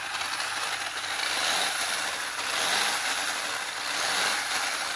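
Electric motor and gearbox of a WLtoys 12427 RC off-road car running with its wheels spinning freely in the air: a steady mechanical whir that swells slightly twice with the throttle.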